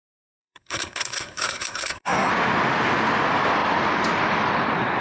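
A quick run of about eight camera-shutter clicks, starting a second in. After about two seconds they give way to a steady city background of traffic noise and hiss.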